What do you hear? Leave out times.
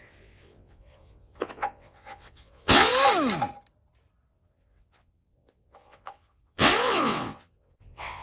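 A hand-held power tool triggered in four short bursts, its motor pitch rising and falling with each pull, with a few light knocks in between.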